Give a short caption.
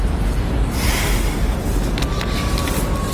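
Steady low rumble of city street ambience and distant traffic.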